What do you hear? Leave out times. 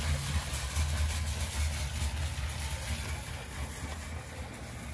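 A machine running with a low, steady hum that slowly grows quieter.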